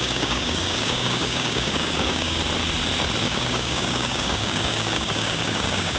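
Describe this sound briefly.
Cone-shaped firework fountains burning with a steady, loud rushing hiss.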